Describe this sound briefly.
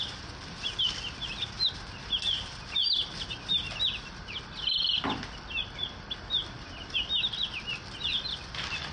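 A brood of day-old broiler chicks peeping continuously, a dense chorus of many short, high peeps overlapping one another. A few soft knocks sound now and then.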